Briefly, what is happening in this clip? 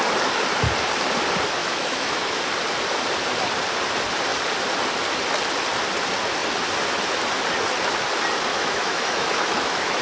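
Shallow, rocky river rushing steadily over stones and small rapids.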